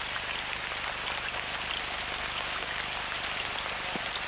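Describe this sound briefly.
Steady rain falling, a dense hiss made of many small drop ticks.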